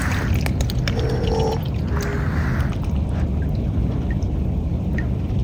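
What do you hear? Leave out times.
Mute swans dabbling for grain with their bills in shallow water.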